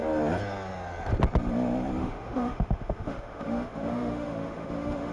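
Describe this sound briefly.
A Kawasaki dirt bike's engine revving up and down again and again as it is ridden over a dirt trail, with frequent sharp knocks and rattles from the bike.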